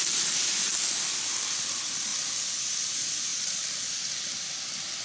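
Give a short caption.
N-gauge model Romancecars (Odakyu 30000 EXE and 50000 VSE) running on sectional track, giving a steady high hiss of small metal wheels on the rails.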